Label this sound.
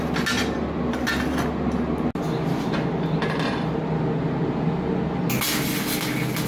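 MIG welder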